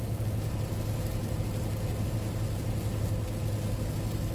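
Semi-truck driving at highway speed in the rain, heard inside the cab: a steady drone of engine and road noise with a constant low hum.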